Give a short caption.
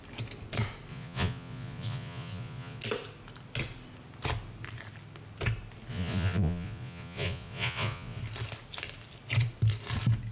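Hands squishing, squeezing and stretching a lump of glossy slime with beads and charms mixed in, giving a steady run of irregular wet clicks, pops and crackles.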